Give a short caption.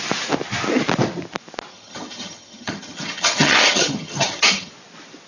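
Scattered knocks, clicks and rustling from people moving about.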